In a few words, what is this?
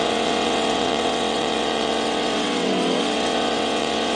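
model airplane engine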